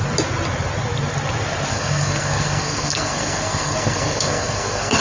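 Spoon and fork tapping and scraping on a ceramic plate a few times, with a louder clatter near the end, over a steady low hum.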